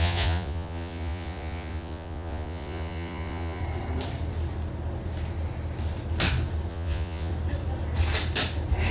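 Topps Chrome trading cards being flipped through by gloved hands: soft slides of card stock with a few sharp clicks as cards snap against the stack, over a low steady hum.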